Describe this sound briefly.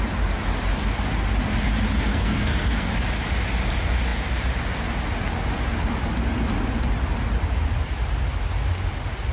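Steady rain falling in woodland, with a low rumble underneath.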